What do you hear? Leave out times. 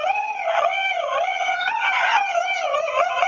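A French bulldog howling.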